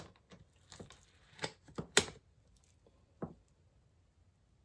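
Metal springform cake tin being handled on a wooden board: a run of light knocks and clicks over the first two seconds, the sharpest just after two seconds in, then one more knock about three and a half seconds in.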